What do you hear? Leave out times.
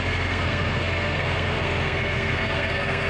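Komatsu PC160LC excavator's diesel engine running steadily.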